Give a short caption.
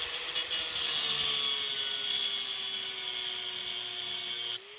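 Electric angle grinder with a cutting disc trimming off the protruding end of a steel bolt through a shovel's socket, its motor whine steady under the grinding.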